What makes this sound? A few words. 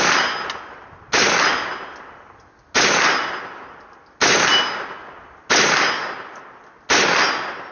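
gunshot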